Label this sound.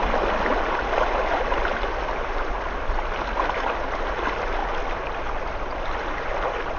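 river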